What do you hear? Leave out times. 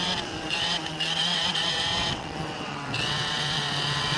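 A vehicle engine running, its pitch rising and falling over and over as the revs go up and down.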